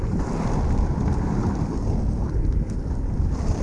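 Wind buffeting the camera's microphone over the steady rumble of 110 mm inline skate wheels rolling on asphalt.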